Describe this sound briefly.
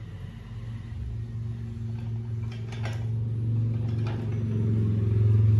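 Hand-cranked jeweller's rolling mill being turned.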